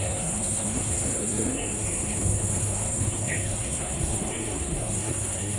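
Forest ambience: a steady high-pitched insect drone, with a few short bird chirps scattered through it.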